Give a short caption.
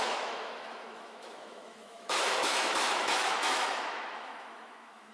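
Sheet-metal bending and locking machine for solar water heater outer tanks pressing plate seams together.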